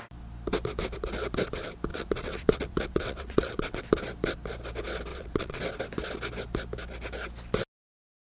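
A pen writing on a sheet of paper: quick scratching strokes and small taps over a faint low hum, stopping abruptly near the end.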